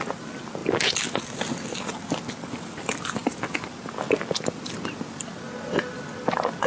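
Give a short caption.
Close-miked chewing of chocolate ice cream cake: soft, wet mouth clicks and smacks as she bites and chews.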